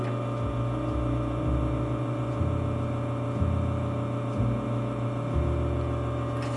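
Lelit Bianca V3 espresso machine's rotary pump running steadily during a detergent backflush cycle, cutting off about six and a half seconds in.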